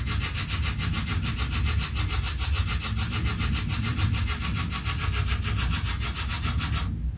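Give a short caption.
Spirit box sweeping through radio stations.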